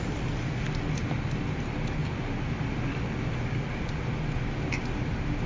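A steady low hum of background noise, with a few faint clicks as parts are handled in an engine bay.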